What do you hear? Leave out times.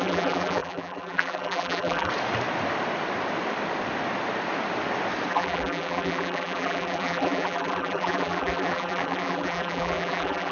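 Shallow river rushing steadily over stones.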